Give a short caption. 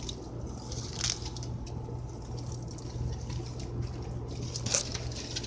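Grapevine leaves and stems rustling close to the microphone as the vine is handled, with a few sharp clicks and snaps.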